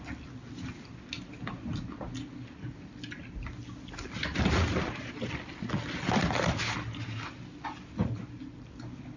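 Eating with bare hands at a shared spread: chewing and biting, with scattered small clicks and rustles of hands picking food off a plastic-covered table. Louder rustling bursts come about four and a half and six and a half seconds in.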